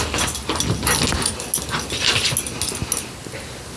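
A dog and a kitten scuffling in play on a hardwood floor: a run of quick clicks and scrapes from paws and claws, with short sounds from the dog, dying away about three and a half seconds in.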